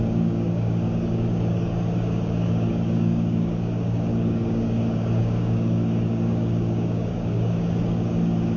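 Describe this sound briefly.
Steady drone of a Cessna 310's two six-cylinder propeller engines at cruise power, heard inside the cabin.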